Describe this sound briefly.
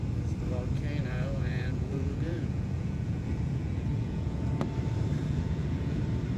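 Steady low roar of an airliner cabin in flight on descent: engine and airflow noise heard from a window seat.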